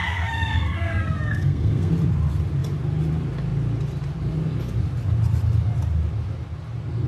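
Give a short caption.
A low, steady rumble throughout.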